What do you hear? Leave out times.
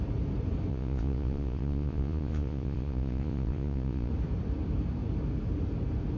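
Steady low rumble inside the cabin of an Airbus A321 airliner.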